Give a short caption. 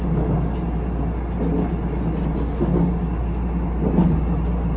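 Cabin noise inside a Nuriro electric multiple-unit passenger train on the move: a steady low rumble of wheels on rail, with scattered sharp clicks and knocks.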